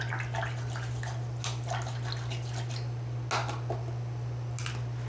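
A scatter of small clicks and light taps, the sharpest about three seconds in, as painting tools such as brushes are handled on a worktable, over a steady low hum.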